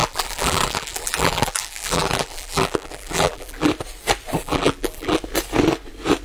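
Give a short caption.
Mouth biting and chewing chunks of frozen, dyed shaved ice, close-miked: a dense, continuous run of rapid crisp crunches.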